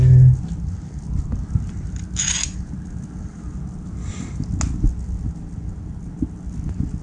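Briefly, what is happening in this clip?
Small parts being handled on a workbench: scattered clicks and knocks, a few of them sharp and loud, over a low background rumble.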